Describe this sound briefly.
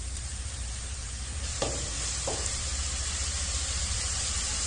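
Grated coconut masala sizzling as it fries in a stainless steel kadai, with a spatula scraping and stirring it against the pan in irregular strokes.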